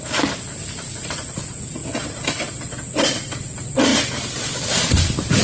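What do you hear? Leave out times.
Oil palm fronds rustling and scraping as a long-poled harvesting sickle (egrek) works in the palm crown.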